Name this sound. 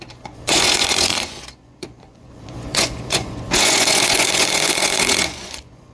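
impact wrench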